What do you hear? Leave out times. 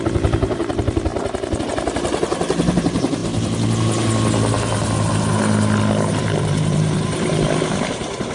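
Firefighting helicopter flying in low, its rotors beating rapidly and steadily.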